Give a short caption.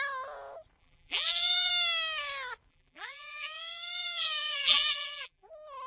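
Domestic cat meowing.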